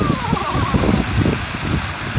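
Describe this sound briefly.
Fountain water jets splashing into a pool.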